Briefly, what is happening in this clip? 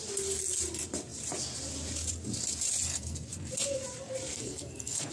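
Dry onion skin crackling and rustling as a red onion is peeled by hand, in a run of short papery crackles.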